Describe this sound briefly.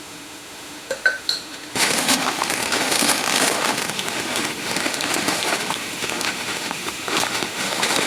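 Kitchen handling sounds.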